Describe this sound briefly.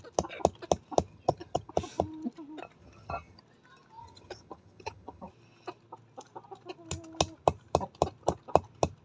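A flock of chickens pecking grain off hard ground: many quick, irregular taps of beaks, with soft clucking.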